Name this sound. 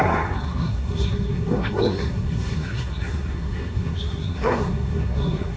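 dog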